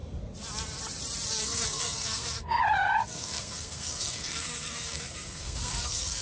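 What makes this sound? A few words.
fly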